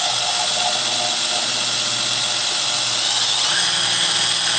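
Handheld immersion blender running steadily with a whine, blending hummus. It gets a little louder about three and a half seconds in.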